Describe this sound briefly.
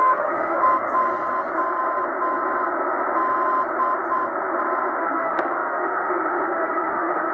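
Morse code (CW) signal on 4251 kHz received on a Tecsun H-501x shortwave radio in upper sideband mode: a keyed beep tone of dots and dashes over steady band hiss and static.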